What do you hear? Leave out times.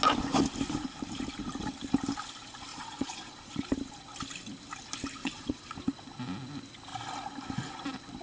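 Pool water heard from under the surface: muffled sloshing and bubbling as a child kicks in the water.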